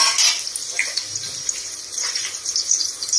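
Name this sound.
wok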